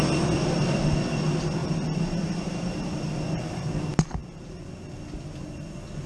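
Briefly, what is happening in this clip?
Steady low hum of a parked airliner's ventilation and machinery, with a faint high whine, heard at the aircraft door.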